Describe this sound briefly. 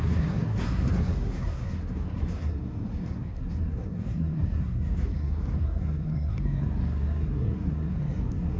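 Bus engine running on the move, a low rumble whose pitch rises as the bus pulls away and drops back at each gear change, several times over. It eases off briefly before building again.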